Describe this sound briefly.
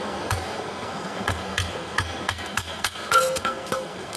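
Hatchet splitting firewood into kindling on a wooden chopping stump: many sharp wooden knocks, irregular and sometimes several in quick succession, over a steady background hiss.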